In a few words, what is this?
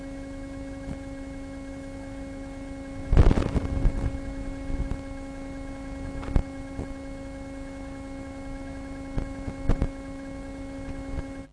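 electrical hum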